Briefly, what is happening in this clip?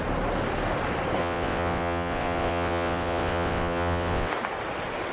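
A Toyota Land Cruiser Prado SUV wading through a shallow river: steady rushing and splashing of water at the wheels.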